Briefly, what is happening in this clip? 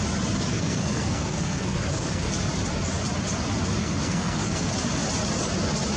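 Steady low rumbling background noise, even throughout, with no distinct calls or knocks standing out.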